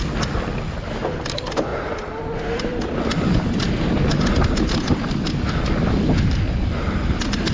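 Mountain bike ridden fast down a dirt forest trail: wind buffeting the microphone and the tyres rumbling over the ground, with frequent sharp clicks and rattles.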